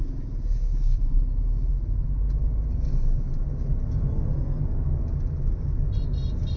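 Car driving, heard from inside the cabin: a steady low rumble of engine and road noise, with a brief high-pitched sound a little before the end.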